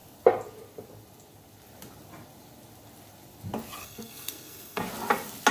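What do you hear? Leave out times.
Chopped shallot sizzling in hot oil in a non-stick frying pan, stirred with a wooden spoon that scrapes and taps against the pan.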